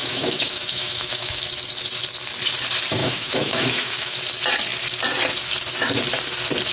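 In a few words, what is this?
frying food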